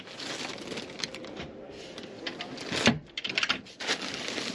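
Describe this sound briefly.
Clear plastic protective wrapping on new motorhome mattresses rustling and crinkling as it is handled, with a few knocks from the wooden bed panels.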